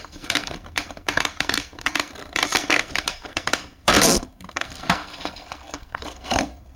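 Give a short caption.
Hands handling a clear plastic display case.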